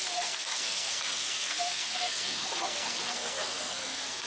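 Kielbasa sausages and onions sizzling on a large round griddle pan, a steady hiss of frying fat.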